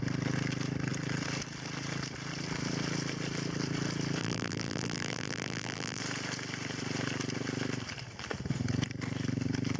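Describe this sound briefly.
Quad bike engine running steadily while it tows a sled over snow, with a constant hiss of the sled sliding on the snow.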